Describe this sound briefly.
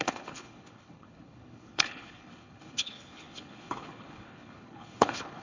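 Tennis rally on a hard court.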